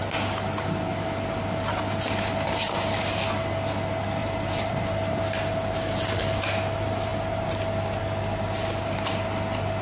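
Cardboard and paper being handled: scattered rustles, crinkles and sharp clicks as a cardboard cockroach glue trap is folded into shape and its backing paper pulled off the glue sheet. A sharp click comes about half a second in, and the loudest rustle comes a little past the middle, over a steady faint hum.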